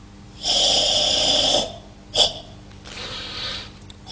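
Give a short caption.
Forceful ibuki breathing of the Kyokushin Sanchin kata.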